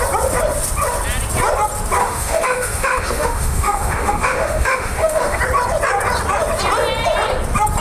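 Many dogs barking over one another in a continuous stream of short, high-pitched barks, over a steady low rumble.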